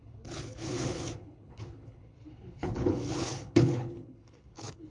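A long flat spatula scraping over the steel baking plate of a homemade bread oven as round loaves are shifted: two scrapes about two seconds apart, a sharp knock at the end of the second, and a few light clicks near the end. A low steady hum runs underneath.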